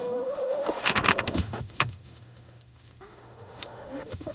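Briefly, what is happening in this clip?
Hens murmuring softly, a low wavering sound, with feathers and nest bedding rustling and scraping against the microphone in short clicks and brushes.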